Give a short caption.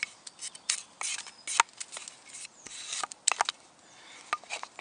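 Batoning.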